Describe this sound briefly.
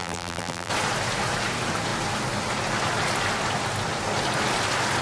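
Heavy rain falling on a flooded street, a steady hiss of drops on water.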